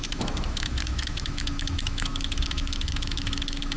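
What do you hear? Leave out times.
A worn Mazda Miata timing belt tensioner pulley rattling as it is worked by hand: quick, irregular clicking from play in its bearing. This play is the source of the clunking rattle under the timing covers.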